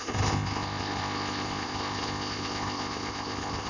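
Steady engine idling sound for a toy backhoe loader, coming up just after the start and then running evenly with a fast, regular pulse.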